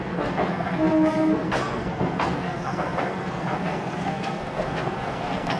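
Passenger train carriage running along the track, heard from an open window: a steady rumble with the wheels clicking over rail joints now and then, and a short steady tone about half a second in.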